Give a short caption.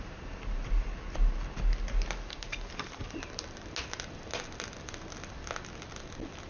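A clear plastic sheet crinkling and crackling as gloved hands press it down and handle it, with scattered small clicks throughout.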